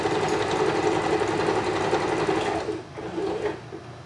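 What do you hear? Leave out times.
Electric home sewing machine stitching close to the edge of fabric.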